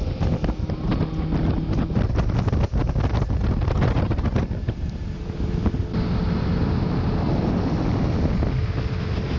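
Wind buffeting the microphone of a fishing boat running at speed, over the drone of its outboard motor and the rush of water off the hull. About five and a half seconds in, the sound turns to a more even rush with a faint steady hum.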